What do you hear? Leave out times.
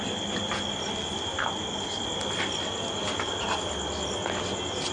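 Night crickets trilling steadily in one unbroken high-pitched tone. Occasional soft clicks sound over it.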